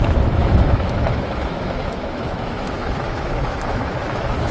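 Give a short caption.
Wind buffeting the microphone over the rumble of a vehicle driving on a dirt road, in uneven gusts.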